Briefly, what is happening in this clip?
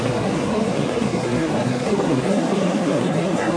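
Steady rushing drone of refrigerated container units running, even and unbroken, with no impulsive bang in this stretch.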